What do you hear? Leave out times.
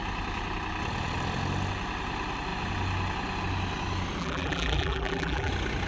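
Swaraj XT tractor's diesel engine running under load, pulling a loaded trailer with its rear wheels digging into sand.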